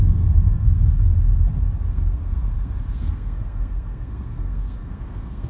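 Low road and engine rumble inside a car's cabin, fading steadily as the car slows to a stop, with two brief soft swishes about two and a half and four and a half seconds in.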